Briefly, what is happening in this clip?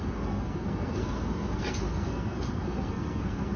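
Steady cabin noise of an Airbus A380-800 in cruise: an even roar of airflow and engines, heaviest in the low rumble. A few light clicks and taps sound now and then.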